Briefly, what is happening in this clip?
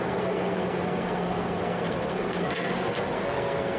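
Interior sound of a Euro 6 MAN NL323F A22 Gemilang bus under way: a steady engine and drivetrain hum.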